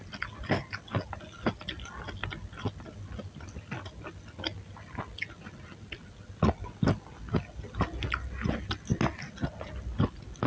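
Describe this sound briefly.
Close-up chewing of a hand-fed mouthful of rice with sambal goreng pete (stink beans) and raw vegetables.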